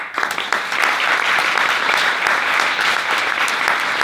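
Audience applauding: many hands clapping together in a dense, even clatter that breaks out suddenly.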